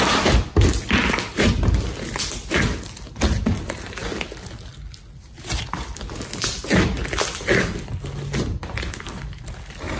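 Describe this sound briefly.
Hands squeezing, stretching and poking a large lump of clay slime studded with floam beads.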